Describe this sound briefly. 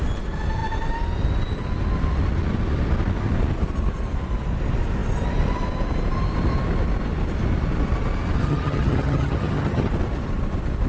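LiveWire electric motorcycle's motor whining at speed, its pitch gliding up and down as the bike speeds up and slows, over heavy wind rushing across the microphone.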